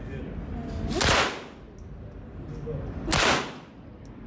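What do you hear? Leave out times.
Gunshots on an indoor range.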